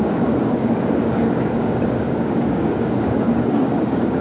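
Vintage R1/R9 subway train running along a station platform, heard from inside the car: a steady rumble of wheels on rail and running gear, with a faint steady hum under it.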